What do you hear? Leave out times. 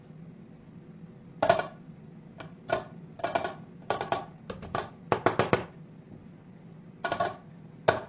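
Dishes and kitchenware being handled: about a dozen sharp, ringing clinks and clatters in quick irregular succession, over a low steady hum.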